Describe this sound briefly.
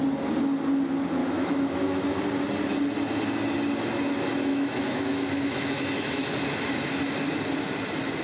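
EP07 electric locomotive and its intercity coaches rolling into a station.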